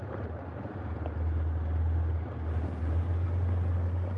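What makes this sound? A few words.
truck engine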